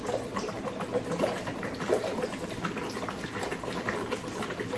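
Drink sucked up through a plastic straw from a large cup, with irregular little slurping and gurgling crackles.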